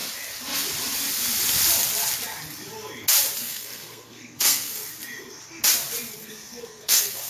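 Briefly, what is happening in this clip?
A wooden pole beating a pile of dried bean plants to thresh the beans from their pods.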